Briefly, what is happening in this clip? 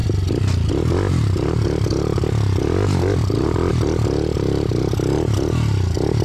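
Honda CRF50 pit bike's small four-stroke single-cylinder engine running while riding.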